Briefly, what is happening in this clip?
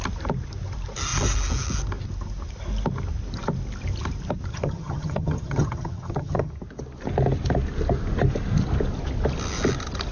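Water sloshing and splashing against a fishing kayak's hull, with wind buffeting the microphone.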